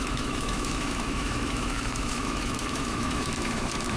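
Egg frying in a little oil in a small nonstick pan on a very hot plate: a steady sizzle with fine crackling throughout.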